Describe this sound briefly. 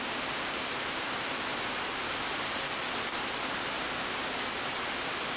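Light rain falling steadily: an even hiss of many raindrops.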